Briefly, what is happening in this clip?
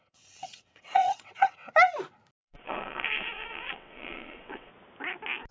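Birds chirping.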